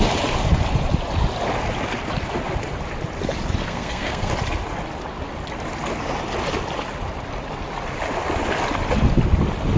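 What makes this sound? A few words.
wind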